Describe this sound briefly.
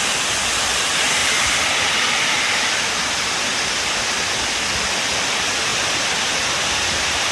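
Water pouring over a river weir.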